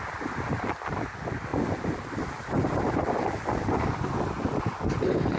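Wind buffeting the phone's microphone in irregular gusts, louder from about halfway through.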